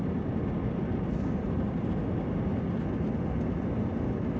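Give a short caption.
Airbus A319 jet engines in reverse thrust on the landing rollout, heard from inside the cabin.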